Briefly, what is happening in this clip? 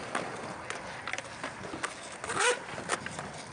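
Skateboard wheels rolling on concrete, broken by sharp knocks and clacks of the board hitting the ground several times.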